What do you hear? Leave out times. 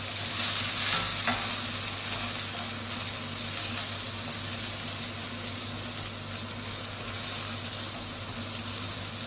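Raw peeled shrimp sizzling in hot oil in a wok as they are dropped in and stirred with a wooden spatula.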